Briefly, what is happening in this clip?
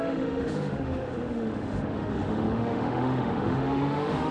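Tuned Porsche 996 Turbo's twin-turbo flat-six being driven hard on a track.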